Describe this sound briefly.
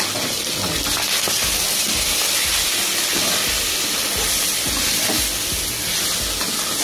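Chicken liver pepper fry sizzling in a non-stick kadai as a steel spatula stirs it, with scattered clicks and scrapes of the spatula against the pan.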